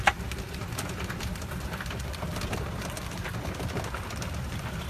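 Small open utility cart rolling along a gravel path: a steady low rumble with light crackling from the tyres, and one sharp click about a third of a second in.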